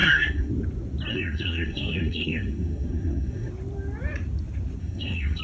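A songbird singing: a quick run of five or six down-slurred whistled notes, about four a second, then a second run starting near the end.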